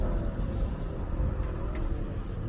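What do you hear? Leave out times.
City street traffic at a busy intersection: a steady low rumble of cars and vans.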